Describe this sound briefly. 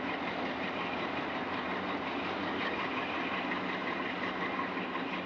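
An Alco C425 diesel locomotive's engine runs steadily as the locomotive moves slowly past hauling tank cars.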